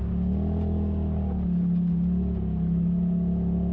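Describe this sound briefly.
Polaris RZR side-by-side's engine running steadily at low trail speed, heard from inside the cab, its pitch dipping and rising a little as the throttle changes.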